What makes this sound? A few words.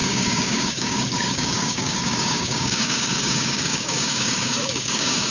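water tap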